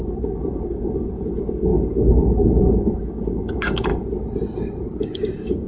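Steady low room hum with one sharp click about four seconds in and a few fainter clicks later: small handling noises from culture tubes with plastic slip caps being worked in a plastic rack.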